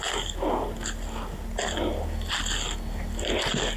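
Footsteps crunching through dry fallen leaves and twigs on a slope, about five steps at an uneven walking pace.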